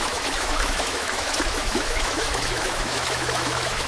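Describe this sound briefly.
Shallow rocky creek running steadily over stones, with a low rumble underneath.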